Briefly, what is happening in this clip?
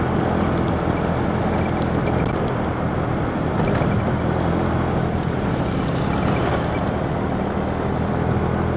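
A vehicle's engine running steadily while driving, with road and air noise.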